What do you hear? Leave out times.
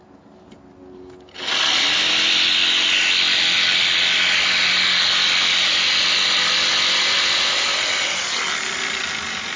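Corded Ridgid jigsaw cutting plywood, its blade running steadily through the board.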